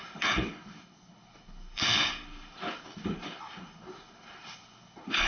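A sharp crack about two seconds in as a tight bolt on the tractor engine breaks loose under a long breaker bar, with lighter clicks and knocks of the tool before and after.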